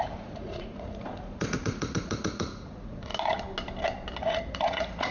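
A spoon tapping and scraping on a metal can as canned pumpkin is scooped out and knocked into stainless steel bowls. A rapid run of sharp clicks comes about one and a half seconds in, followed by a looser string of knocks.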